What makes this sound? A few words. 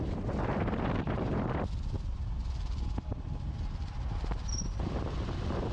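motorcycle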